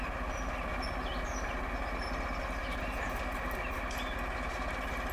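Engine idling with a fast, even low throb and a steady higher hum, birds chirping over it.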